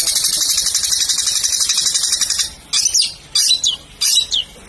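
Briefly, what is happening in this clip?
Long-tailed shrike (cendet) singing a high, shrill chatter.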